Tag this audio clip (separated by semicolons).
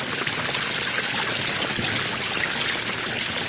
ambient; close; field-recording; loop; nature; pcmd100; pipe; stream; waterfall